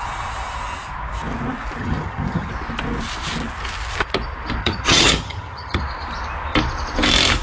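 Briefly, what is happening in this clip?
Clunks and knocks of a steel spare wheel and other items being handled in a car's boot.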